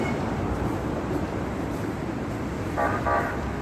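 Steady city traffic rumble, with a car horn giving two short toots in quick succession about three seconds in.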